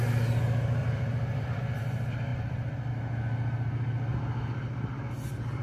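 GO Transit MP40PH-3C diesel locomotive running with a steady low drone as the train pulls away, slowly growing fainter.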